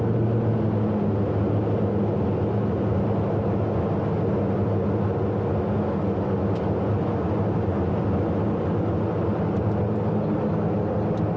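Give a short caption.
Embraer Xingu's twin PT6A turboprop engines and propellers droning inside the cockpit during the landing rollout.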